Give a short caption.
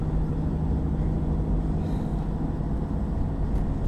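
Motorhome driving along an open road, heard from inside the cab.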